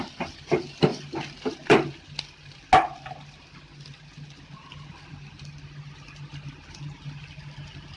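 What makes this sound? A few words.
frying onions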